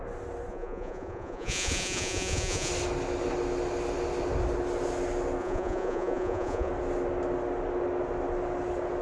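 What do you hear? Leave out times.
JR 113-series electric train standing at a station, its onboard equipment giving a steady hum.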